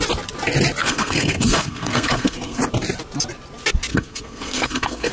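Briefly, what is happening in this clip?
Aluminium beer can being twisted and pushed into a styrofoam cooler lid: the foam squeaks and crunches, with irregular sharp clicks and crinkles from the can.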